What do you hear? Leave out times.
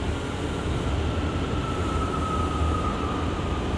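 Steady low rumble and equipment hum inside a Bombardier-built R179 subway car standing in a station.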